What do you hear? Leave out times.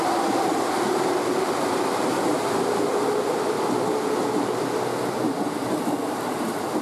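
Very heavy rain pouring down steadily.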